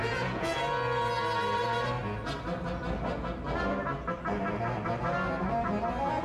Ryan Quigley, Paul Towndrow, Konrad Wiszniewski, Allon Beauvoisin
Tallinn, Estonia, April 2011